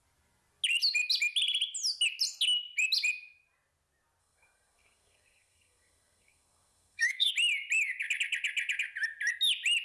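Orange-headed thrush singing in two loud bursts of rapid, varied whistled phrases and trills, the first about half a second in and lasting under three seconds, the second starting about six and a half seconds in.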